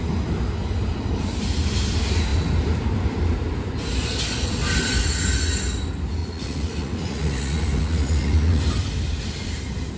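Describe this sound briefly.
A train rolling past.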